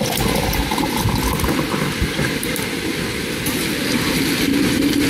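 A thin stream of water poured from a pot into large glass jars of blackberries and sugar, splashing as the jars fill. The pour moves from one jar to the next partway through.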